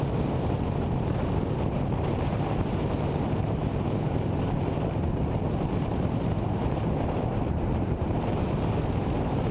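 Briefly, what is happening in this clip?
Motorcycle cruising at a steady speed: the engine runs evenly at constant pitch under a heavy, steady rush of wind and road noise on a camera mounted low by the front wheel.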